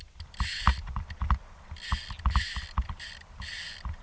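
Small waves slapping against a plastic kayak hull: irregular hollow knocks with about five short splashy hisses in between.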